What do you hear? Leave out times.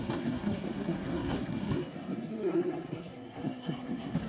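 Passenger train coaches rolling past on the rails with a steady low rumble, slowing down.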